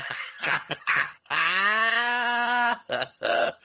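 Men laughing heartily: short breathy bursts, then one long held, drawn-out vocal note lasting about a second and a half, then more short bursts of laughter.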